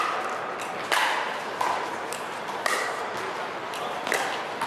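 Pickleball paddles striking a hard plastic pickleball during a rally: sharp pops about once a second, each with a short ring under the roof.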